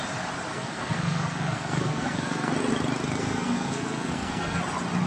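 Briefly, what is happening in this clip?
Steady roar of multi-lane city traffic, with cars, motorcycles and buses passing.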